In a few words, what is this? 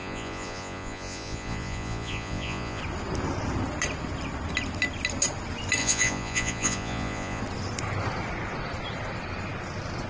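woodland ambience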